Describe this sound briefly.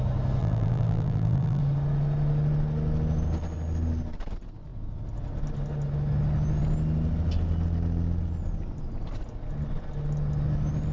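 Peterbilt 379 semi truck's diesel engine pulling up to highway speed.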